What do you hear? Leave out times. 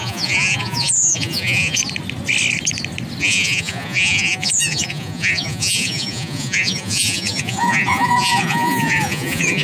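A flock of small songbirds chattering at their roost: dense, overlapping chirps and whistles, many sweeping up or down in pitch.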